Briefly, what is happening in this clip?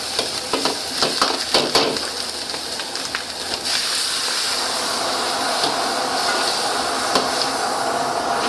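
Stir-frying in a steel wok: a metal ladle scrapes and clacks against the pan over the steady hiss of meat and garlic sizzling in hot oil.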